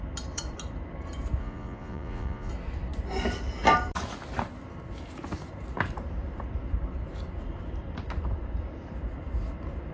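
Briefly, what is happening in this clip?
Steel monitor-stand parts and screws clinking and rattling as they are handled and set down, in scattered clicks and short bursts of rattling.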